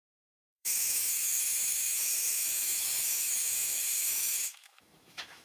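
Hairdryer blowing a steady, loud rush of air over a wet watercolour wash to dry it. The sound starts abruptly about half a second in and stops shortly before the end, leaving a few faint clicks.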